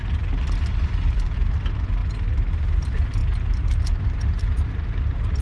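Wind buffeting the microphone: an uneven low rumble throughout, with scattered faint clicks.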